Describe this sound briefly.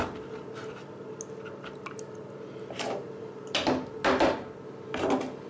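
Water sloshing and splashing in a plastic cup as fingers stir earthworms to rinse the soil off them, with scattered knocks of the cup and a steady hum beneath.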